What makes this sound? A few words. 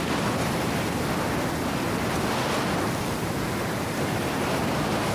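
rushing noise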